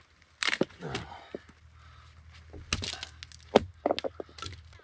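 An axe splitting a rain-soaked log that is rotten on the outside and dry inside, with several sharp blows and the wood cracking and splintering. The loudest blow comes past the middle.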